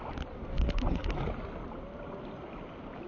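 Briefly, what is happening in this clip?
Kayak paddle strokes on a river: irregular splashes of the paddle blades entering the water, over a steady wash of water running along the hull.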